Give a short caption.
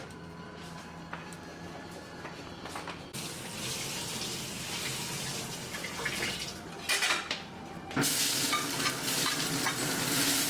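A few quiet knocks.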